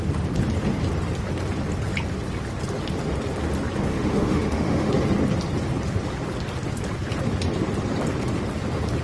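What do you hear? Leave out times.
Steady rain falling.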